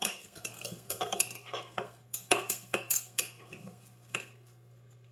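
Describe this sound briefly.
A metal spoon clinking and scraping against a glass mason jar while stirring dry rolled oats and protein powder.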